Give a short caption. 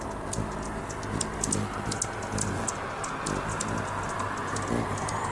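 Anna's hummingbirds calling at a feeder.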